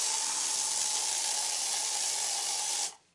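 Aerosol can of air freshener spraying in one continuous hiss for about three seconds, then cutting off sharply.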